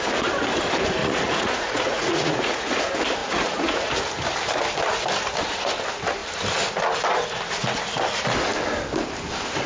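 Footsteps walking through a house and up stairs, with rustling from a hand-held camera: an uneven run of short knocks and scuffs, loudest about seven seconds in.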